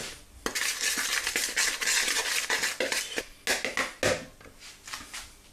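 A fork stirring and scraping dry spices and flour around a plastic mixing bowl: a fine, scratchy rasp, with a couple of sharper knocks against the bowl about three and a half seconds in.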